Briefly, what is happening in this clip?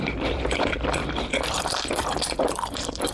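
Close-miked eating of pepperoni cheese pizza: repeated bites with crunching and chewing, broken by a few short pauses.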